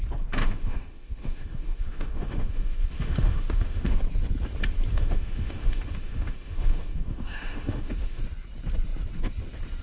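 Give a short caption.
Mountain bike rattling down a rocky, rooty dirt trail: tyres crunching over roots and rock, with many quick knocks and clatters from the bike on every bump over a steady low rumble.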